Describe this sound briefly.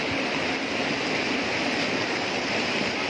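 Water of a rocky forest stream rushing and pouring over rocks and small cascades, a steady, unbroken rush.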